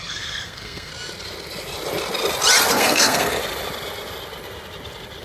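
Carson radio-controlled car driving fast: a high motor whine rising as it accelerates, then a rush of motor and tyre noise that peaks as it passes about three seconds in and fades as it drives away.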